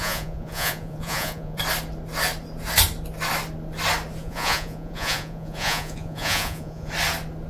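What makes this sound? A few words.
dog brush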